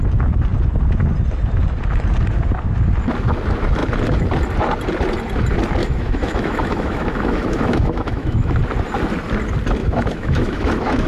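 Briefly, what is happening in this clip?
Wind buffeting the microphone on a mountain-bike descent, over the steady rattle and crunch of tyres on a dirt trail.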